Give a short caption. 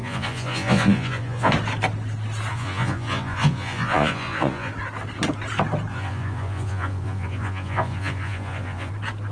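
Two dogs play-wrestling: panting.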